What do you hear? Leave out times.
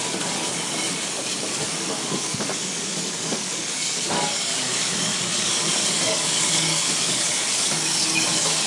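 Santa Fe 3751, a 4-8-4 Northern steam locomotive, rolling slowly with a steady hiss of steam.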